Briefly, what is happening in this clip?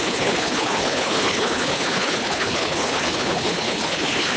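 Steady, loud rushing noise with no clear rhythm or pitch, the kind that wind blowing over a microphone makes when filming from a moving vehicle; a faint low hum shows through now and then.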